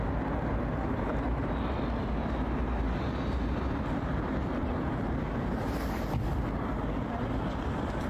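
Subway train in motion: a steady, loud rumble of wheels on rails and running gear.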